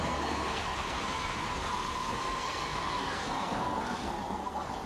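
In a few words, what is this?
diesel locomotive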